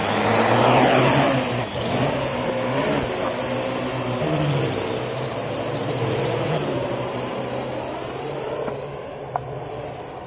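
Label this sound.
drone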